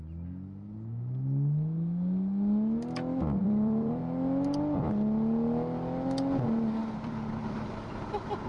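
Turbocharged B58 3.0 L straight-six of a 2020 Toyota Supra (A90), fitted with a titanium single-exit exhaust and catted downpipe, accelerating hard in sport mode, heard from inside the cabin. The revs climb and the ZF eight-speed automatic upshifts three times in quick succession, each time dropping the pitch with no pause. The engine then settles to steady revs for the last few seconds.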